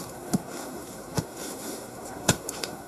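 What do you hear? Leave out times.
Cord being wrapped and pulled tight around crossed wooden poles: faint rustling and rubbing of twine on bark.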